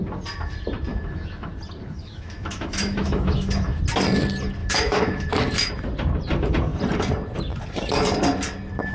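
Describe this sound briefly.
Steel tube livestock gate rattling and clanking as it is pulled shut and fastened with its chain latch.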